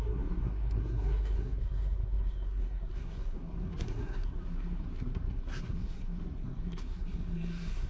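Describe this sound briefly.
Nissan NV200's 1.5 dCi four-cylinder diesel engine and road noise while driving, a steady low drone.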